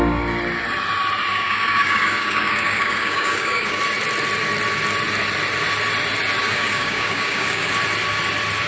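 N-scale model BR E94 electric locomotive running with a freight train: the small electric motor whirring steadily with a continuous tone, over the noise of the wheels running on the track.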